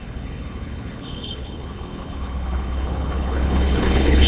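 Road traffic: a motorcycle and a bus pass close by, their engine rumble building to a peak about four seconds in.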